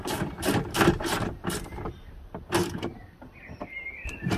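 A hand spanner turning a nut on a 12-volt battery busbar terminal, giving a run of quick metallic clicks for about three seconds. A short warbling chirp follows near the end.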